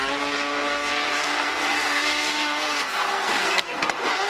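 Two drift cars running tandem through a corner, engines held at high revs at a nearly steady pitch for a few seconds, then rising and falling as the drivers work the throttle, over a haze of tyre noise.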